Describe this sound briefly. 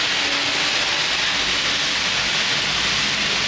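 N-scale model trains running on the layout: a steady hiss and whir of small wheels on metal rails and tiny motors.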